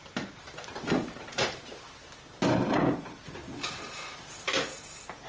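A series of sharp knocks and clatters, like household objects or furniture being handled, about half a dozen in all. The loudest is a heavier knock about two and a half seconds in.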